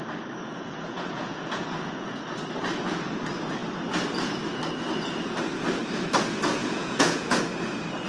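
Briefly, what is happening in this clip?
R160 subway train pulling into an elevated station. The noise builds as it nears.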